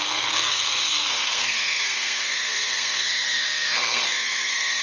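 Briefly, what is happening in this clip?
Bosch GWS 6-115 angle grinder running with a sanding disc, a wooden knife handle pressed against it. Its motor whine sags and recovers several times over a steady sanding hiss.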